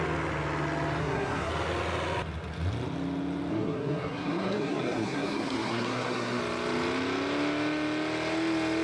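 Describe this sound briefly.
V8-engined modified pulling tractor with a John Deere body, running at the line.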